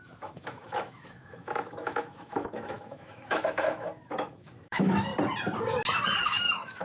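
Workshop handling noise: scattered metallic clinks and knocks from steel pipe clamps being adjusted on a glued-up wooden tabletop, then a loud thump about four and a half seconds in as a long board is laid down on the bench, followed by busier knocking and scraping.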